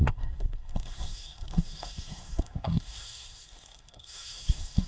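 Fishing reel working as a hooked carp is played: irregular ratcheting clicks of the reel's mechanism with handling knocks, and stretches of hiss about a second in and again around three seconds.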